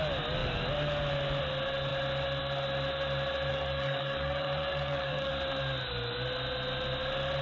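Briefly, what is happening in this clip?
Drone's motors and propellers running in flight.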